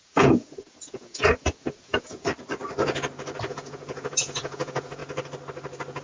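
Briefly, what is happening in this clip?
Sewing machine stitching a seam.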